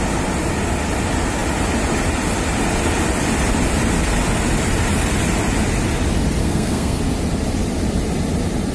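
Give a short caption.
Heavy ocean surf breaking and washing up the beach.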